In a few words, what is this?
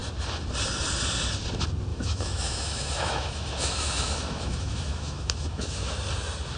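breathing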